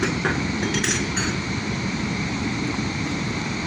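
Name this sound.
hammer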